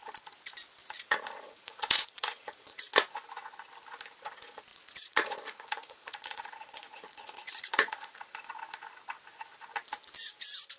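Thin plywood links clacking and rattling against each other and against steel bolts as they are fitted together by hand: many irregular sharp clicks and knocks.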